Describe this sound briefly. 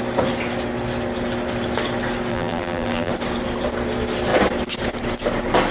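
A Maine Coon kitten's paws and claws tapping and scrabbling on a smooth tabletop as it moves about.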